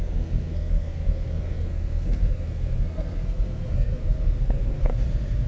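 A steady low rumble with a constant hum, and a faint click about five seconds in.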